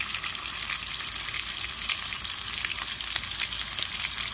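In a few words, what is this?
frying steak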